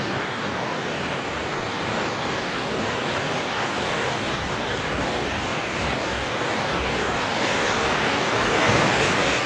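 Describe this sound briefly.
Swollen Chenab river in flood, its fast, turbulent water rushing past the bank in a steady, loud wash of noise.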